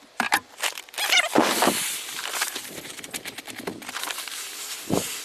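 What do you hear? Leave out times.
Loose dry rice being poured and worked by hand into a plastic bucket around a paper bag of rice, in repeated hissing, rustling spells with scattered clicks.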